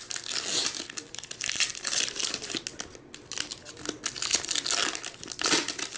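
Foil trading-card pack wrappers crinkling and tearing in the hands as packs are opened, on and off in quick irregular spells.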